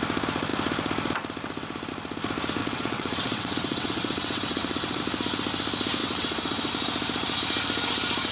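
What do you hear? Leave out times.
Homemade engine-driven circular-saw sawmill ripping cempaka timber.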